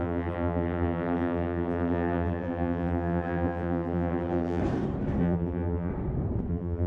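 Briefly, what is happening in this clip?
Airbus A319's two CFM turbofan engines at takeoff thrust as the jet climbs away, a loud rushing jet noise.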